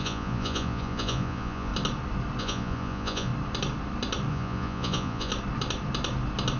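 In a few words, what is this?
computer mouse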